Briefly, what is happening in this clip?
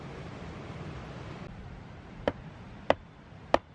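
A wooden stake being driven into the ground by hand.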